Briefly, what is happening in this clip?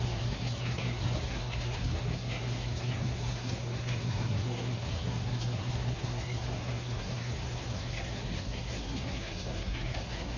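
Water trickling and dripping steadily over a steady low hum.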